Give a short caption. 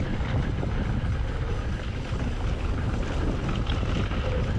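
Wind buffeting the microphone of a mountain bike riding a bike-park trail, a steady loud rumble, with scattered knocks and rattles as the bike runs over the ground.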